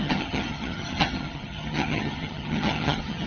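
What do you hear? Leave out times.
Moving passenger train: wheels clicking over rail joints at uneven intervals above a steady rumble of the running gear.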